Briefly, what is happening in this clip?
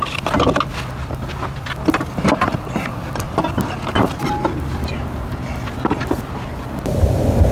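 Hand tools clicking and knocking on metal as the water pump of a Cummins ISX15 diesel is being unbolted: irregular sharp clicks, some in quick runs, over a steady low hum.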